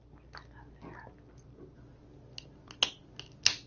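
Snow crab shells being cracked and snapped apart by hand: a few sharp cracks and crackles, one small one about half a second in and a cluster in the last second and a half, the loudest near the end.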